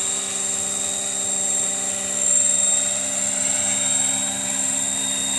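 Align T-Rex 600E electric RC helicopter in flight: a steady whine of its motor and spinning rotors, swelling slightly about halfway through.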